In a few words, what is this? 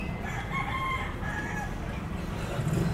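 rooster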